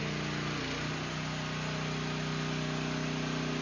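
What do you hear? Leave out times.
Mini excavator's 420cc Briggs & Stratton single-cylinder gasoline engine running steadily while the machine turns on its tracks.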